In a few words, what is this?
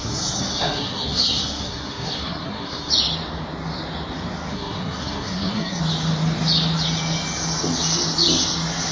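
birds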